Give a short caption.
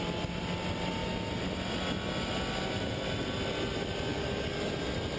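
Mazda Miata's four-cylinder engine accelerating hard.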